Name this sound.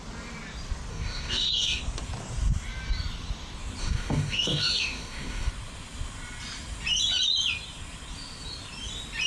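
bird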